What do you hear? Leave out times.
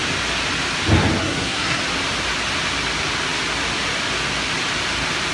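Steady, loud hiss of factory background noise.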